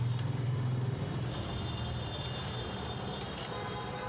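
A metal spatula stirring and scraping potato and raw-banana pieces around an oiled kadhai, with a steady low rumble underneath that is strongest in the first half.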